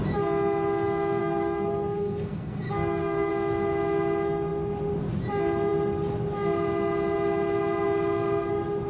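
Baldwin RS-4-TC diesel switcher's multi-note air horn sounding the grade-crossing signal: two long blasts, a short one, then a long one. Each blast is a chord of several notes over the low running rumble of the locomotive.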